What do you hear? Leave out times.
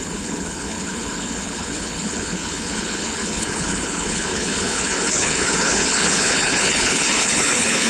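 EN57AL electric multiple unit approaching along the platform track.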